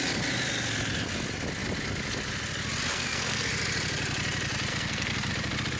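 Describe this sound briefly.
Dirt bike engine running as it is ridden, heard from on the bike, its pitch rising and falling with the throttle.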